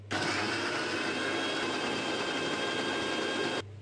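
Electric mixer grinder running at full speed, grinding soaked moong dal into a fine paste. It switches on suddenly just after the start and cuts off shortly before the end.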